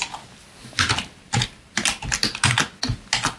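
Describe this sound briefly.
Typing on a computer keyboard: an irregular run of short, faint keystrokes with a couple of brief pauses.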